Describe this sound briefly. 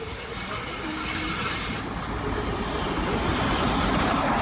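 The Flying Scotsman, an LNER A3 steam locomotive, approaching and passing at speed with its train of coaches.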